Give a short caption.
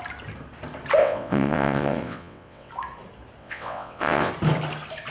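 Water poured from a bucket into a washi papermaking vat.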